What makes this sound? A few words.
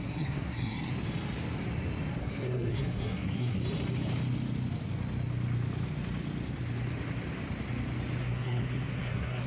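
vehicle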